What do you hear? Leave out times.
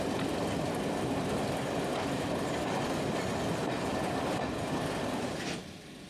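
L&YR Class 27 0-6-0 steam locomotive No. 52322 and its train running along the line.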